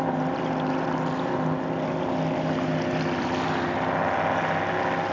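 Racing motorboat running at speed across the lake, its engine giving a steady, even note.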